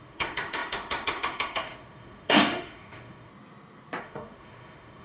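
A quick run of about ten sharp ratchet-like clicks, then a single louder metal clank and a lighter knock as cookware is handled on a portable gas stove.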